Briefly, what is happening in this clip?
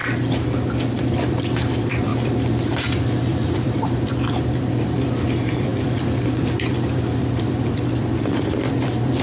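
Close-miked mouth sounds of someone eating: biting and chewing food from a steak and vegetable foil pack.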